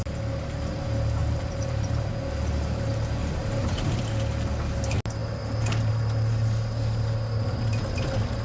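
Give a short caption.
Steady low rumble with a faint even whine from a small rail car running along its track.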